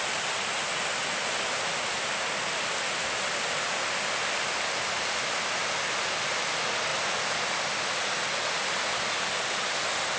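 Fast mountain river rushing over rocks and shallows: a steady, even rush of water.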